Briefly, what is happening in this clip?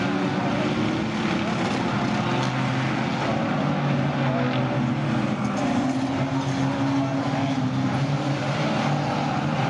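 Several banger racing cars' engines running and revving together, overlapping notes rising and falling as the cars race and jostle on a shale track, with tyres skidding.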